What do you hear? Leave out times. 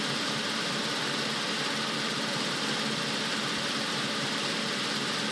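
Rotorway 162F helicopter in steady cruise flight: its flat-four piston engine and rotor running at a constant note, with a rush of air over the outside of the cabin. Nothing changes in pitch or loudness.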